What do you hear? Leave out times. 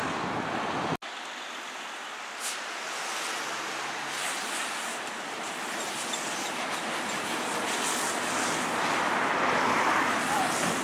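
Fire engine running to power its pump while a hose stream of water sprays onto a burning generator, a steady loud rush of engine and water noise.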